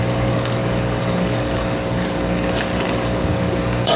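Liquid ingredients poured from a stainless steel bowl into flour and stirred with a wire whisk in a stainless steel mixing bowl, faint over a steady low hum. There is one sharp clink about four seconds in.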